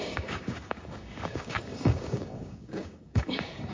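A dog moving about on carpet close by: irregular soft knocks and clicks, about half a dozen, the loudest a little under two seconds in and a pair near three and a half seconds in.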